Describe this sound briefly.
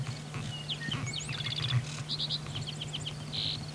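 Birds chirping in short high calls over a steady low hum, with a few soft low thumps.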